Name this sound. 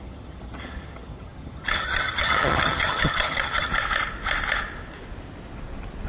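airsoft pistol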